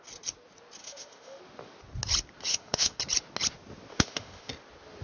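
A knife slicing through a peeled raw onion held in the hand: a run of short, crisp cuts, thickest between about two and four seconds in, with a dull thump just after two seconds.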